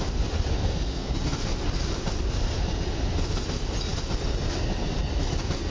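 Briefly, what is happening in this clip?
Amtrak passenger train's silver cars rolling past at close range: a steady, loud rush of wheel-on-rail noise.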